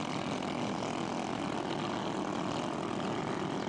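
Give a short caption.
Several mini racing boats' underbone motorcycle engines running flat out together, a loud steady high-revving engine noise that holds without a break.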